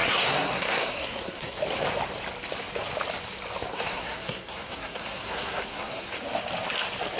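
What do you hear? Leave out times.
African elephants wading and drinking at a waterhole: water sloshing and splashing unevenly, with a few louder splashes now and then.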